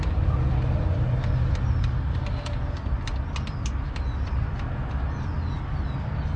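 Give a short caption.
Light metallic clicks and clinks of hand tools and fittings being worked at a carburetor's fuel inlet, over a steady low rumble.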